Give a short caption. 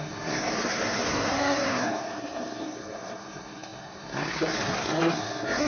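Off-road 4x4's engine revved hard again and again, its pitch climbing and falling with each burst and easing off briefly a few times, as the vehicle churns through mud and water.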